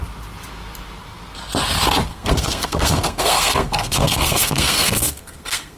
Sound effects > Objects / House appliances
Paper Scissors
Cutting a piece of paper with scissors and dropping the pieces on a laminate floor. Recorded via Zoom H2n, mid/side mode, in a small room.